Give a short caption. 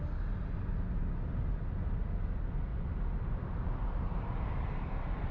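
Steady rumble and hiss of a car on the move: road and wind noise with no break or change.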